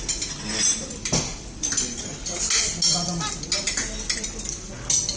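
Cutlery clinking against china plates and glassware at a dinner table: a scattering of separate sharp clinks at irregular intervals, over a faint murmur of voices.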